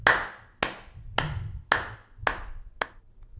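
One person clapping slowly, six claps about half a second apart, each with a short room echo.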